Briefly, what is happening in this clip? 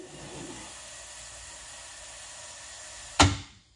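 Valve-guide machine spindle spotfacing the valve-guide tops on a Pontiac cylinder head.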